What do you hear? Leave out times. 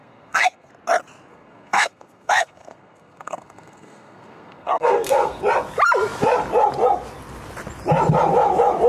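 Dogs barking: a large pale dog behind a chain-link fence barks rapidly.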